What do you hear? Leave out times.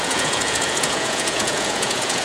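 Model trains running on a model railway layout: a steady rolling rumble with light, irregular clicking of small wheels over the rail joints.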